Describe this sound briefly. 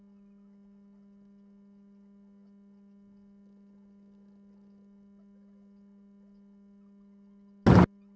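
Steady low electrical hum from the recording chain.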